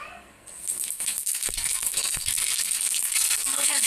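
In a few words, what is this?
frying seeds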